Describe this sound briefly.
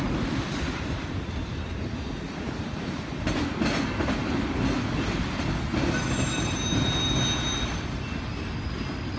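Freight train of autorack cars rolling past, a steady low rumble of steel wheels on rail.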